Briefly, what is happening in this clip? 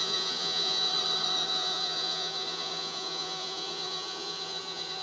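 Electric motor and gearbox of a child's battery-powered ride-on quad whining steadily as it drives.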